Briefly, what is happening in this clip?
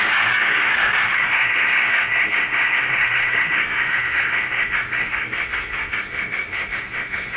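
Model Union Pacific Challenger steam locomotive running with its sound decoder, giving rapid, even steam chuffs over the rolling freight cars.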